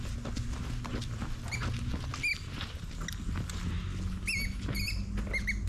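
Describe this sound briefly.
Dog-harness-mounted action camera jostling as the dog walks over leaf litter: a steady low rumble with scattered rustles and crunches.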